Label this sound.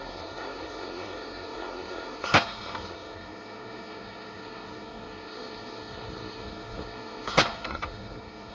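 air cannon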